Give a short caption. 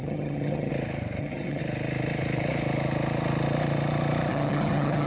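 Dual-sport motorcycle engine pulling up a steep gravel pass, its note growing steadily louder as the bike climbs toward the listener.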